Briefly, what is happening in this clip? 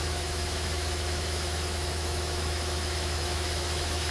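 ESCO PM III 1530 abrasive fast-wire CNC profile saw running as its wire cuts a dense polyisocyanurate foam block: a steady low machine hum with a couple of constant higher tones above it, unchanging throughout.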